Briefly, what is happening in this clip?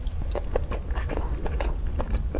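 Close-miked eating sounds: a person biting and chewing food off skewers, with frequent sharp crunchy bites and irregular chewing, over a low steady hum.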